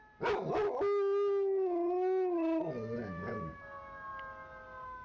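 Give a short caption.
Dog howling along with passing emergency-vehicle sirens: about five long howls, each held on a steady note.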